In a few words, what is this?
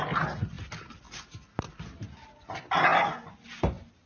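dog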